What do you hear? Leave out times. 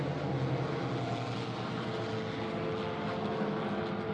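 Aircraft engines of a low formation flypast of an F-22 Raptor with three piston-engine propeller fighters.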